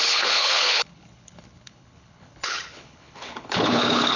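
Angle grinder cutting through a 5/8-inch steel bolt clamped in a vise, a loud grinding whine that stops abruptly about a second in. After a quiet pause and a single click, a belt sander starts up near the end with the cut bolt held against its belt.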